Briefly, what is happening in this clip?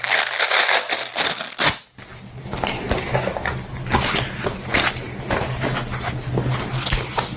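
Fabric blood pressure cuff being handled and unrolled, giving soft rustling, crinkling and small clicks, broken by two short silences early on.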